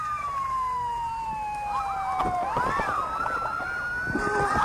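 Siren wailing in a slow cycle, its pitch sliding down for a couple of seconds, then back up, and starting down again near the end.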